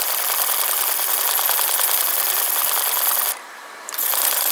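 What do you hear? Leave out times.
Carbon-steel gyuto blade ground back and forth on a wet, coarse GC#220 green silicon carbide whetstone, thinning the blade at the first sharpening angle.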